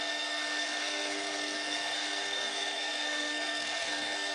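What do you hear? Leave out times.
Air-cooled spindle of a CNC router running at speed, its grinding wheel working a wet stone slab. It makes a steady high whine over a lower hum that comes and goes.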